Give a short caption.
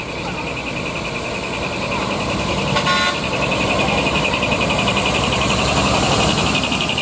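Decorated Japanese trucks (dekotora) with split exhaust manifolds (mani-wari) driving slowly past one after another, their diesel engines running loud and rough through the modified exhausts.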